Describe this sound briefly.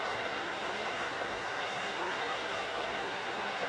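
Intermodal freight train's container wagons rolling past on a curve.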